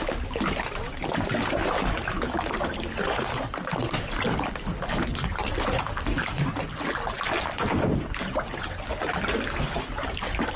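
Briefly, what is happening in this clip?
Kayak paddle blades dipping into calm water, with irregular splashes, drips and water trickling off the blades as the strokes go on.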